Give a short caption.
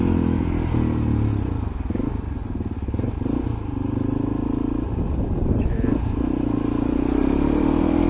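Suzuki DR-Z400E supermoto's single-cylinder four-stroke engine, heard from the rider's helmet, under way and rising and falling in pitch as it is revved through the gears.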